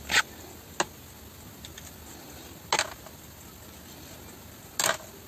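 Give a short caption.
Small metal gears and plastic parts of a Bosch GSR 12-2 cordless screwdriver's planetary gearbox being handled and taken apart: scattered light clicks and knocks, bunched in two spells.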